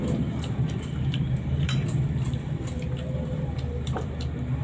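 Eating sounds: a metal spoon clicking and scraping on a plate in small scattered ticks, with one sharper clink about one and a half seconds in, over a steady low hum.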